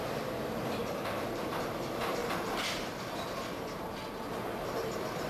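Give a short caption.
Steady rumbling and rattling inside a ship's bridge as the ship rolls heavily in a storm.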